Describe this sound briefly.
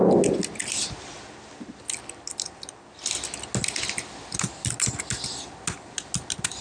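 Typing on a computer keyboard.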